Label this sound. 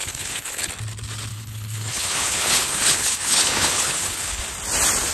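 plastic bag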